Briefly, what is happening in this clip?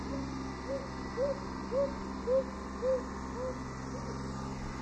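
Kubota B7100 HST compact tractor's diesel engine running steadily at a distance.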